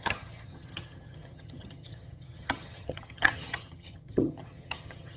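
Scattered taps, knocks and rubbing as a red rubber volcano mold filled with set plaster is gripped and worked on a plastic tray to free the cast, the loudest knock about three seconds in.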